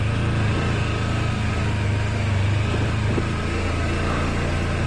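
Kawasaki Versys-X 300's parallel-twin engine running at a steady pitch under load as the motorcycle climbs a rutted dirt trail.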